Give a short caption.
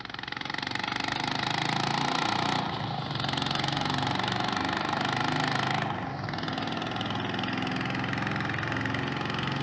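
Honda H'ness CB350's single-cylinder engine running and revving, the exhaust note from Honda's teaser.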